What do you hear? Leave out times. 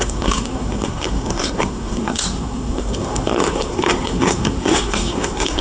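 Close-miked chewing of a mouthful of taco in a thin lavash wrap: soft, irregular wet clicks and crunches.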